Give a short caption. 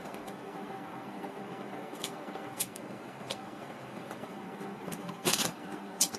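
Crab leg shells being snapped apart by hand and cut with a knife on a cutting board: scattered sharp clicks and cracks.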